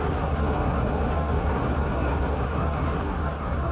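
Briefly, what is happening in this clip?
Steady low rumble of a Dodge van's V8 engine running, heard from just outside the van.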